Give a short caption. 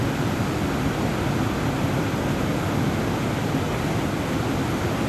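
Waterfall and rapids rushing with a steady, even roar.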